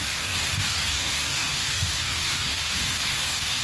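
Steady, faint hiss of heavy rain, with two brief low thuds about one and two seconds in.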